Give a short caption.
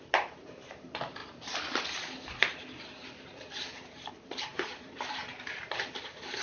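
Sheets of white paper rustling and crinkling as they are rolled into cones by hand.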